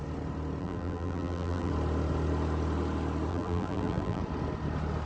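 Car engine running at a steady speed, a low even hum that does not rise or fall.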